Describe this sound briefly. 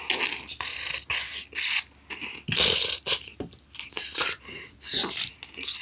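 Close handling noise: irregular scrapes, rustles and clicks as plastic toy figures and the camera are moved about in a mock fight.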